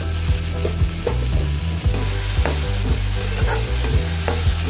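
Chopped tomato and onion sizzling in oil in a kadai while a flat metal spatula stirs them, with a few sharp scrapes of the spatula against the pan. The sizzle falls away just before the end.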